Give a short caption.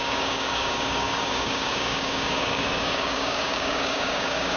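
John Deere CTS combine harvester running under load while cutting and threshing winter barley: a steady, unbroken mix of engine and threshing machinery noise with a constant hum.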